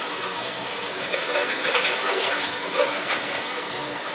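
Water running from a tap while hands are rinsed under it, a steady splashing stream.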